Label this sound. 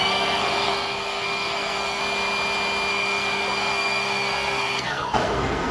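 shop machine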